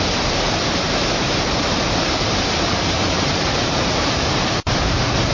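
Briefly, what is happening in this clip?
Turbulent floodwater of a swollen river rushing steadily, a dense even hiss of churning water.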